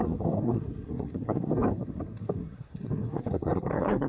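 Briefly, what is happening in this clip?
Wind buffeting the microphone in gusts.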